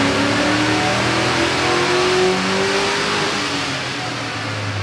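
Chevy Silverado's 4.8 L LS V8 at wide-open throttle on a chassis dyno, its pitch rising steadily as it revs up through the range under load, with two degrees of ignition timing added. The sound drops back about four seconds in.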